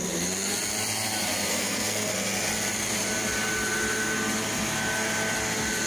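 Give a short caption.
Steady mechanical drone of a motor or engine running at a constant speed.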